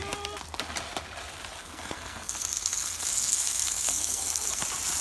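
A chicken's short pitched call right at the start, scattered knocks and clicks of handling in the coop, then from about halfway a steady high hiss.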